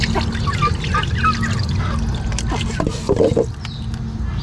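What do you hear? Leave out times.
Raw rice being washed by hand in an aluminium pot: grains rubbed and swished in water with many small clicks and splashes, over a low steady hum.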